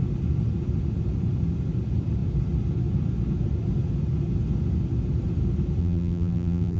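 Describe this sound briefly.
Steady low roar inside a jet airliner's cabin on the approach to landing: engine and airflow noise heard at a window seat over the wing.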